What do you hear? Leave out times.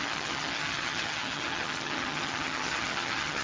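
Steady, loud industrial din of a section rolling mill's running machinery and roller tables, even throughout.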